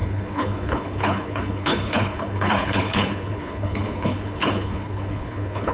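Irregular light clicks and taps as parts at the top of a hydrofacial machine are worked by hand during assembly, most of them close together in the middle, over a steady low hum.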